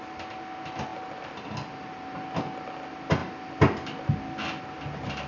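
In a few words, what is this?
toilet tank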